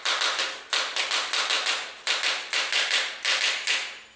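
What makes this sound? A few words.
typewriter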